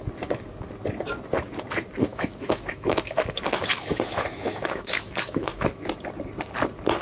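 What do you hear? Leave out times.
Close-miked biting and chewing of crispy, chili-coated fried chicken.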